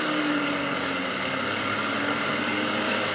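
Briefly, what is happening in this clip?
Polaris Sportsman 570 ATV's single-cylinder engine idling.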